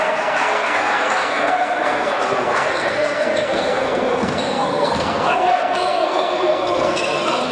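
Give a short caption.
Basketball game sound in a large sports hall: a ball being dribbled on the court amid continuous overlapping voices of players and spectators calling out, with the reverberation of the hall.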